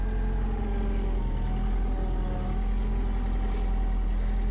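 Trackless MT5 municipal tractor's diesel engine running under load as it drives, heard loud from inside the cab, with a higher whine that wavers slightly in pitch. A brief hiss comes about three and a half seconds in.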